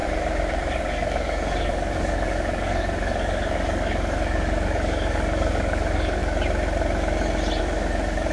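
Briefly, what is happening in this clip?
Steady drone of a running engine with a deep rumble underneath, holding one even level throughout, with a few faint clicks.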